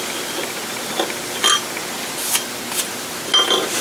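A few faint metallic clicks and taps as a cylinder sleeve is set and started by hand into the heated bore of an outboard engine block, the warmed block letting the press-fit sleeve slip in.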